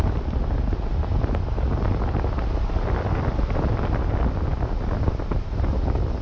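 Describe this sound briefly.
Ford F-150's 5.0-litre V8 running as the truck drives along, heard from outside the body.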